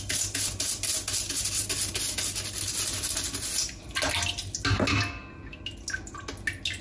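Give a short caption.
Small stiff-bristled brush scrubbing a blue swimmer crab's shell in a stainless steel bowl of water: rapid scratchy strokes with water splashing.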